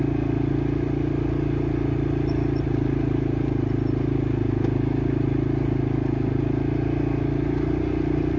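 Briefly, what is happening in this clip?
CFMoto CForce 500 ATV's single-cylinder engine running steadily at a cruise, with tyres rolling over a rocky dirt trail.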